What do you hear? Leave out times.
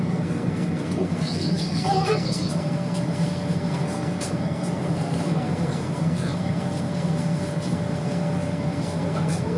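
Steady low hum of room noise with a few light clicks and small handling sounds of kitchen tools.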